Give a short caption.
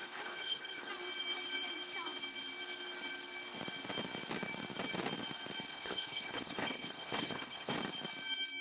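Fire alarm sounding continuously during its weekly test.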